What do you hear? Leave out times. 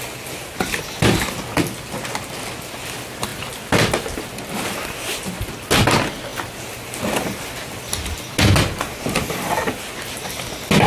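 Plastic water bottle landing again and again on a hard floor in repeated flip attempts.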